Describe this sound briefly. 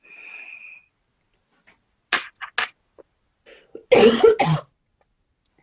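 A person's short, sharp breathy bursts: a few spread out.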